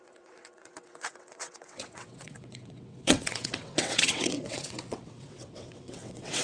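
Cardboard shipping box being opened: light scattered clicks and scrapes, then a sharp crack about three seconds in, followed by a stretch of crackling and crinkling as the flaps and packing are pulled open.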